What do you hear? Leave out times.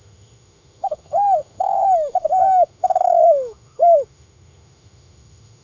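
Spotted dove cooing.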